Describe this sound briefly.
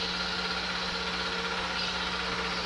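Super 8 film projector running: a steady motor hum and whir with hiss.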